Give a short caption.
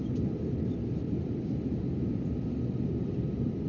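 Steady loud rumble of an airliner in flight, heard inside the passenger cabin: engine and airflow noise with a few faint ticks.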